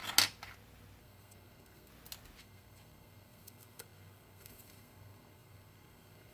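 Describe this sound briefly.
Hard plastic model-kit parts clicking and knocking together as they are handled and fitted.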